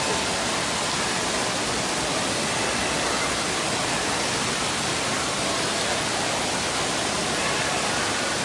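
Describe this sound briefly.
Steady rush of splashing and falling water from a water park's splash-pool fountain jets and pouring water features.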